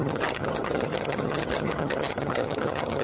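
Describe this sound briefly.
Steady rushing wind and road noise from riding, buffeting the action camera's microphone with constant crackle.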